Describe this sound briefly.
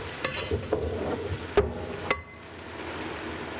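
Chopped onions frying in hot oil in a metal pot, with a steady sizzle.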